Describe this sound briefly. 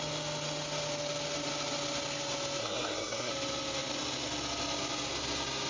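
Siemens Siwamat 7163 iQ washing machine running mid-cycle: a steady machine hum with several whining tones that slowly fall in pitch as the motor changes speed.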